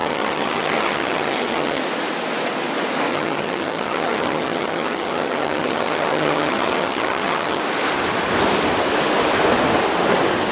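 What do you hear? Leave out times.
Ocean surf washing and breaking in a steady rush.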